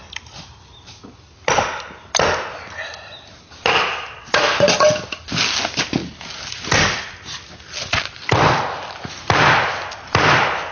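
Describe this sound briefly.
Firewood being split.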